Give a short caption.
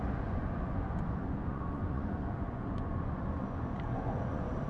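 Steady low rumble of vehicle traffic on the highway bridge.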